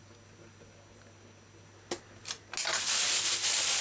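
Thin black plastic bag crinkling loudly as a hand gathers it up around vegetable peelings, starting suddenly almost two and a half seconds in after a couple of light clicks.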